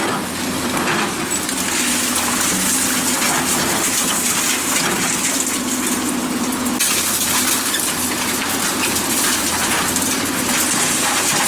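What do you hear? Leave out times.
Hyundai crawler excavator's diesel engine running under load while its bucket breaks up a damaged concrete building, with concrete and rubble crashing and scraping down in a continuous din.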